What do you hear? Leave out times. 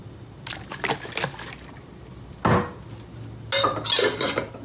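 Glass mason jars clinking and knocking as they are handled and set down on the counter.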